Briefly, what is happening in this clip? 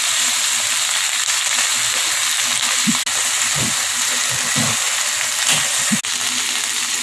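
Chopped capsicum, onion and tomato sizzling as they sauté in butter in a nonstick frying pan. A silicone spatula stirs them.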